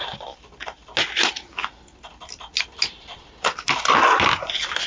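Scattered sharp clicks and taps of small objects being handled on a tabletop, with a brief rustle about four and a half seconds in.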